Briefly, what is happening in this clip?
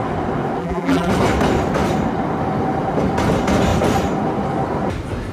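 Historic electric streetcar rolling along its rails.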